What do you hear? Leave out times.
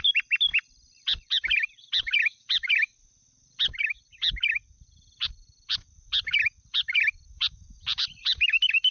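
Male sooty-headed bulbul singing its loud territorial call.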